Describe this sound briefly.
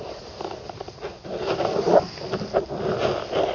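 Rubber waders squelching in thick, wet mud as the legs shift.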